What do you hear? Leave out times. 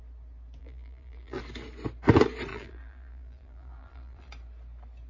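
Small plastic dolls being handled and set down on a tray.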